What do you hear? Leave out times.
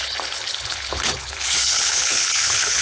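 Browned onions and raw chicken pieces frying in hot oil in a karahi.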